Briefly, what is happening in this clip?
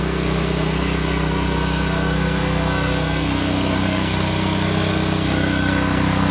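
Small gasoline engine of a pressure washer running steadily, its pitch holding level with only slight wavers.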